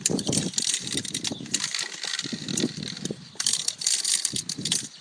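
Hand-operated drench pump being worked up and down, its plunger and metal fittings clicking and the liquid sloshing as it is pumped from a bucket into a cow's mouth.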